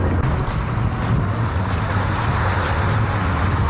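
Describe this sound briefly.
Steady wind noise on the microphone over sea surf washing against the rocky shore.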